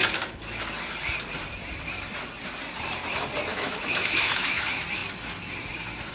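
HO-scale slot car running around the track: a steady buzzing whine of its small electric motor with the rattle of its pickup shoes and guide pin in the slot, rising and falling in level, after a sharp loud sound just after the start.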